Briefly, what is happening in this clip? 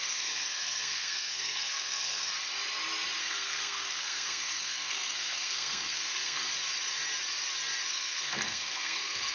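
Angle grinder running, a continuous grinding noise that starts abruptly and holds an even level.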